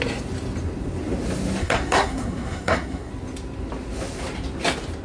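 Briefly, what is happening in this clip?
Small metal clicks and clinks as screws and a sheet-metal hard-drive bracket are handled while the 3.5-inch SATA drive is taken out of the bracket.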